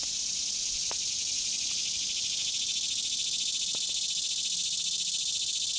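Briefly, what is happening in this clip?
Evening insect chorus.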